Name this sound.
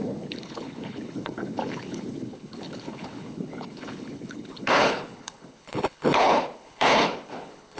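caulking iron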